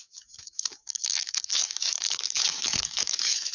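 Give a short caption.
Foil wrapper of a Donruss football card pack crinkling as it is torn open by hand.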